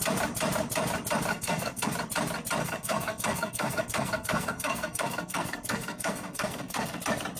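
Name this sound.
spot welder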